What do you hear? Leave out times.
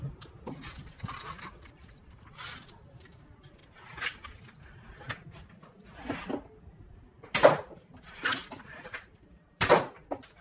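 Irregular handling noises, short knocks and rubs, as green elastic tubing is worked onto the tips of a wooden crossbow's limbs.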